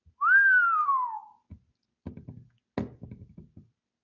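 A man whistling one gliding note that rises briefly and then falls away over about a second, followed by a few soft low knocks and one sharper click near the end.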